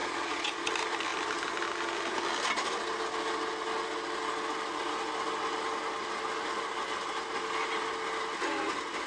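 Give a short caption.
Tractor-powered hydraulic log splitter with the engine running steadily under a steady whine.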